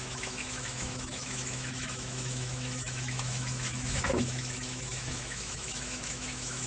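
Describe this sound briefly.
Garden-hose water running through flushing muffs on an outboard motor, a steady splashing flow while the engine sits unstarted.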